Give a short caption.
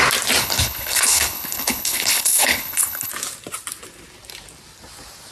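Glossy slime mixed with clay being kneaded and squeezed by hand, giving dense crackling and popping clicks. The clicks come in bouts with short pauses.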